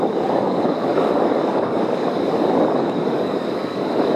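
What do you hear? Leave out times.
HU300 light-rail tram pulling away, its wheels and traction motors making a steady rumble.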